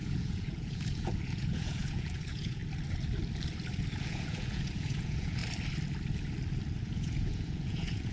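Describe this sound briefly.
Wind buffeting the microphone over waves slapping against the hull of a small outrigger boat on a choppy sea, a steady rushing noise with a few light knocks.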